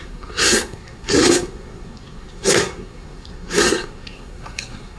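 A person slurping thick udon noodles: four short slurps in the first four seconds, the second and third the loudest.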